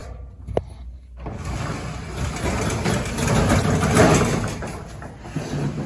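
Corrugated metal roll-up storage-unit door being unlatched with a couple of clicks and pushed up by its bottom handle, rattling as it rolls open. The rattle is loudest about four seconds in.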